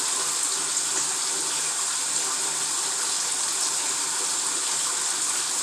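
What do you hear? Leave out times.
Bathtub filling from the tap: a steady rush of running water into the tub.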